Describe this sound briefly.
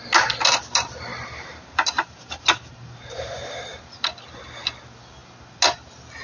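Light, irregular clicks and taps of small plastic toys being set down in a plastic dollhouse, about ten in all.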